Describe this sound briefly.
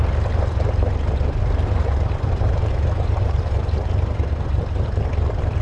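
Wind buffeting the microphone with a heavy low rumble over a rushing hiss of wind and river water on an open boat.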